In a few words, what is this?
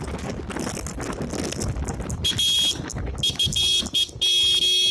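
vehicle horn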